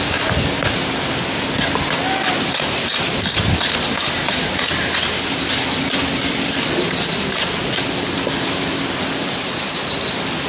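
A knife blade chopping and scraping into hard dry soil, a run of sharp irregular clicks about two a second that stops after the middle. A few faint, brief high chirps sound over it.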